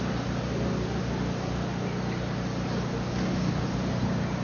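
Steady, even outdoor background noise with a low hum beneath it and no distinct events.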